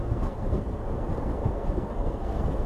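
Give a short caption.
Motorcycle on the move: the steady low drone of a BMW R 1250 GS Adventure's boxer-twin engine under continuous wind and road rush.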